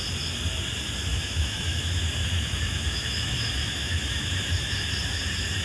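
Night insects chirping in a steady chorus, with short pulsed trills at the start, about three seconds in and about five seconds in, over a low steady rumble.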